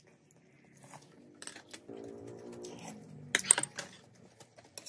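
Metal spoon and ladle clinking against the stew pot and dishes, with the loudest knocks about three and a half seconds in. A low steady hum runs for about a second and a half before them.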